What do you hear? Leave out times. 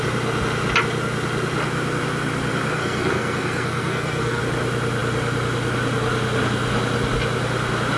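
A fishing boat's engine running at a steady idle-like hum, heard on board over a steady hiss of wind and water.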